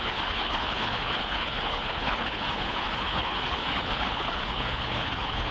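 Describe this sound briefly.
Steady wash of highway traffic noise: cars and trucks passing on a multi-lane expressway, mostly an even hiss of tyres on the road with a low rumble underneath.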